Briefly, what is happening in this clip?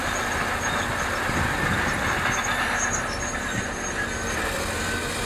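Hitachi Zaxis 650 LC excavator's diesel engine running steadily under load as it digs and swings its bucket. There are a few sharp knocks.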